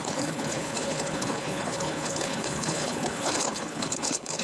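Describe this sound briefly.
Underwater crackle of crabs crowding a wire crab pot: rapid, dense clicking and scraping of shells and claws on each other and on the wire.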